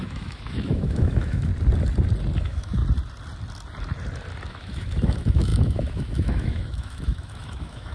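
Gusty wind buffeting the microphone: an uneven low rumble that swells about half a second in and again past the middle.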